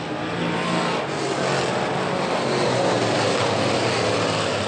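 Several dirt-track Sportsman race car engines running at low speed, a steady mix of overlapping engine tones.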